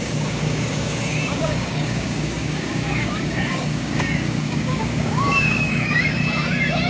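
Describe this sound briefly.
Steady hum of the electric blower fan that keeps an inflatable bounce slide up.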